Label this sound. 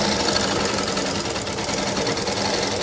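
sewing machine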